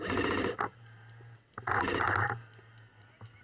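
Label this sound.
airsoft gun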